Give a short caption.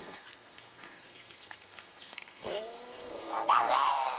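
Tortoiseshell cat yowling.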